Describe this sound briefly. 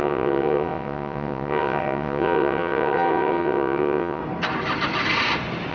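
A horn sounding two long steady blasts.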